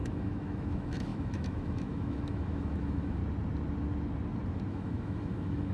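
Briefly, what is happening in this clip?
Wind and road noise from cars moving at speed, a steady low rumble.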